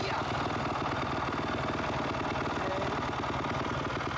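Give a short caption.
Yamaha YZ250F four-stroke single-cylinder motocross engine running at low revs as the bike is ridden slowly.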